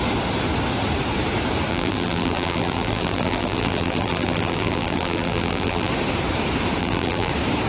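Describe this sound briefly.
Muddy Mekong River water churning over the Sopheakmit Waterfall rapids: a loud, steady roar of rushing whitewater, heaviest in the low rumble.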